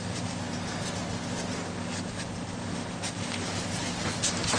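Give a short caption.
A sponge dabbed and rubbed across damp card stock, with the paper shifting under the hand.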